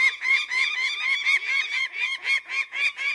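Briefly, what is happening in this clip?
Peregrine falcon giving its rapid, repeated kak-kak-kak call, a long unbroken run of notes.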